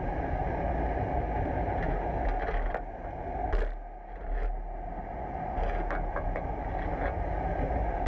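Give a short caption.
Turbulent tailrace water heard underwater through a GoPro housing: a deep, steady rushing, with the camera pole scraping and knocking against the gate slot now and then.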